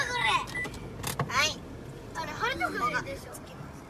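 Voices inside a car cabin, one of them high-pitched, in short snatches over a low steady hum.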